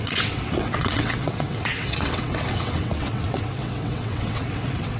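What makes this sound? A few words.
shrink wrap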